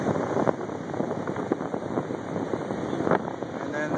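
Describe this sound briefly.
Wind blowing across a phone's microphone.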